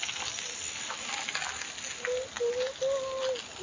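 Steady, crackly outdoor hiss with a few faint ticks. In the second half come several short, level hummed tones from a voice.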